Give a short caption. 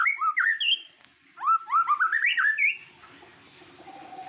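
White-rumped shama (murai batu) singing.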